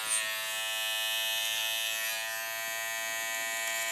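Wahl electric hair clipper running with a steady buzz while cutting short hair at the back of the head.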